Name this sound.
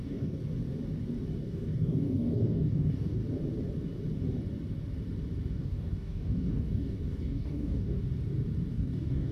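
heavy equipment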